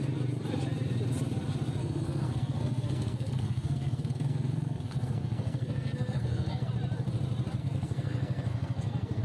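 Motorcycle engine running steadily at low revs close by, a continuous low drone, with crowd voices over it.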